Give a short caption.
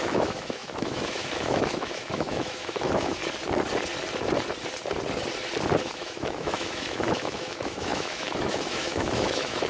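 Miele G 2225 SCi dishwasher mid-wash, heard from inside the tub: jets of water from the spray arms pelting the walls, racks and camera in a dense, uneven splashing, with a faint steady hum underneath.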